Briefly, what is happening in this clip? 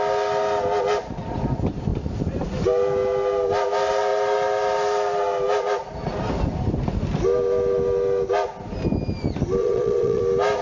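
Clover Valley Lumber Co. #4's chime steam whistle blowing close up in four blasts (long, long, short, long), the standard grade-crossing signal. The locomotive's running noise fills the gaps between blasts.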